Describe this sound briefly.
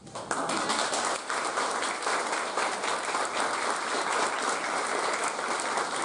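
Audience applauding.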